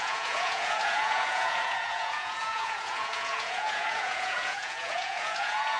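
Crowd applauding steadily, with many voices cheering over the clapping.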